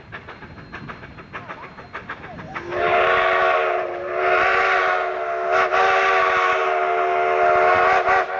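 Steam locomotive whistle blowing as the engine approaches: it sounds about two and a half seconds in, dips briefly a second later, then is held for about four more seconds and cuts off. Before and after it, faint quick regular beats from the approaching train.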